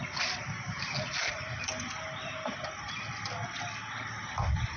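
PVC pipe and fittings being handled and pushed together: scattered short scrapes and clicks of plastic, the loudest about one and a half seconds in, with a few dull knocks near the end.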